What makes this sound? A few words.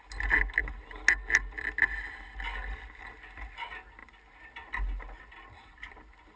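sailboat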